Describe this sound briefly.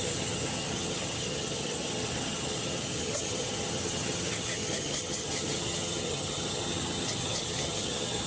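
Electric bench grinder running steadily, its wheel grinding the cut end of a rubber radiator hose smooth.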